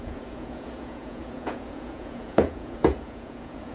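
A small bowl of kosher salt being emptied into a stainless stockpot and put down: a faint tap, then two sharp knocks about half a second apart, over a steady low room hum.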